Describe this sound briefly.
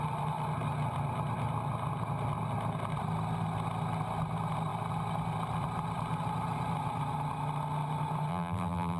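Motorcycle engine running steadily at riding speed, with a heavy rush of wind over it.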